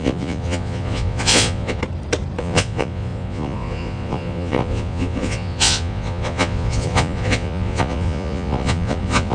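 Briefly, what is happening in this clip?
Irregular small clicks and ticks of hands and a tool working screws loose from the ELCB circuit board inside a plastic water-heater casing, a few clicks louder than the rest, over a faint low steady hum.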